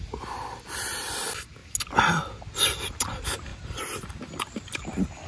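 Close-up eating sounds: roasted snail meat slurped off a skewer and chewed, with sharp breaths through the nose and a few light clicks.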